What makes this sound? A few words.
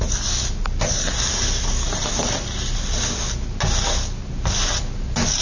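stick scraping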